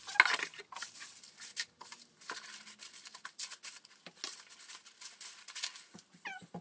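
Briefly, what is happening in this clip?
Plastic bubble wrap and tissue paper crinkling and rustling as they are cut, folded and tucked into a cardboard mailer box, with a few short high squeaks among the crackles.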